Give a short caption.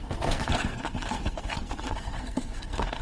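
Hands tearing open a cardboard blaster box of Donruss Optic basketball cards and ripping into its foil trading-card packs.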